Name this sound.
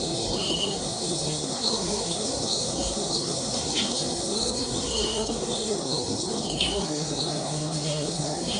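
bird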